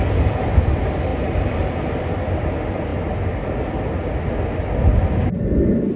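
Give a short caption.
Heavy sanitation trucks with front plows passing on a snowy street: a steady rumble of diesel engines and plow blades over the road.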